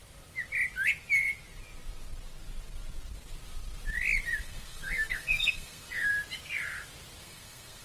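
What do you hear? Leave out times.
Eurasian blackbird singing short, quick chirping and fluting phrases.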